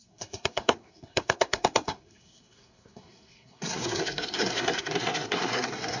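A quick run of sharp light taps in two bursts as wooden pins are fitted into a small wooden toy frame. About three and a half seconds in, a scroll saw starts running steadily with a low hum, cutting wood.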